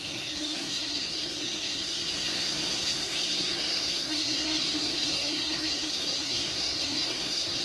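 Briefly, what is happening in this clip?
Electric motor-driven air mover running steadily.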